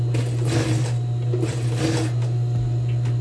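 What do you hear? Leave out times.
Industrial sewing machine topstitching a skirt waistband in short runs: about nine brief bursts of stitching at uneven gaps over a steady low motor hum.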